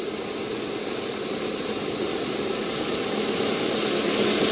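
Fire-brigade pickup truck driving through a flooded street: its engine running under a rushing swish of water thrown up by the tyres, growing steadily louder as it approaches and passes close by.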